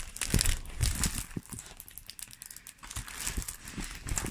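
Plastic cover film of a diamond painting canvas crinkling and crackling as the canvas is handled, in irregular bursts, loudest in the first second and a half.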